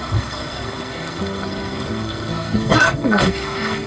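Egg and tomato-sauce stew cooking in a pan with a faint sizzle, and a utensil knocking against the pan about three seconds in, once loudly and once more softly just after.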